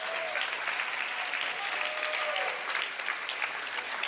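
Audience applauding, a dense patter of many hands clapping that eases off slightly in the last second or so.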